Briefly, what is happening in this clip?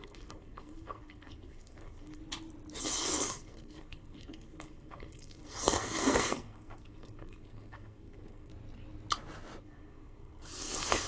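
A person eating spicy instant ramen noodles with chopsticks.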